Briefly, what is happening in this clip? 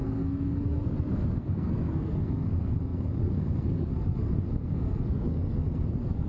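Audi R8's 5.2-litre V10, fitted with an ECU/TCU tune and a BMC intake, driven hard and heard from inside the cabin.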